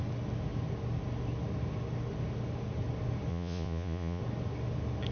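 A steady low hum with an even hiss over it, the background noise of a room heard through a phone's microphone.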